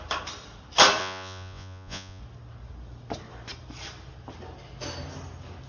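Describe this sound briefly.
Clear plastic wrapping film crinkling and rustling as it is pulled by hand through the stainless steel forming box of a flow wrap machine, with scattered clicks and knocks against the metal.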